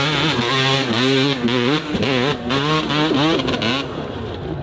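Dirt bike engine revved hard. Its pitch swings up and down in quick bursts as the throttle is worked, with brief cut-outs, before it drops away about four seconds in.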